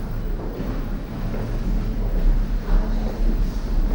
schritte und gespräche zur vernissage von studentenarbeiten auf der altitude 08 der Kunsthochschule für Medien (KHM)
soundmap nrw: social ambiences/ listen to the people - in & outdoor nearfield recordings
17 July 2008, 14:00